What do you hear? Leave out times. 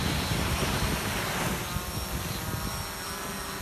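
Gabian Drone prototype fishing quadcopter's rotors buzzing as it climbs away from the hand launch, towing a fishing line.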